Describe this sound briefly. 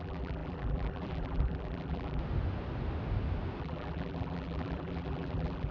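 Ermenek Dam's pressure-tunnel spillway jets discharging into a narrow gorge: a loud, steady rush of water with a heavy low rumble. The jets are being collided over the valley axis to break their energy and prevent scouring of the valley floor.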